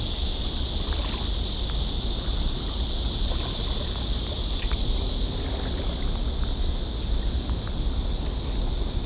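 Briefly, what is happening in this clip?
A steady, high-pitched chorus of summer insects.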